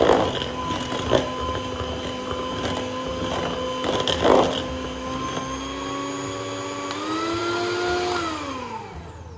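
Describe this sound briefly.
Handheld electric mixer beating buttercream in a bowl.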